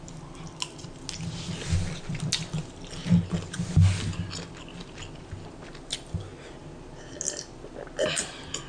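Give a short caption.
Close-miked chewing of shrimp dipped in seafood sauce, with wet smacks and mouth clicks at irregular moments.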